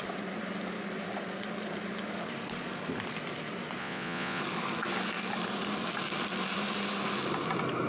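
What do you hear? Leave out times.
Food sizzling in a frying pan on a propane camp stove: a steady frying hiss with a few light clicks and taps.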